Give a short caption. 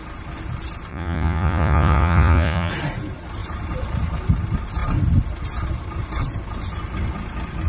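Dump truck engine running while its raised bed tips out a load of sand.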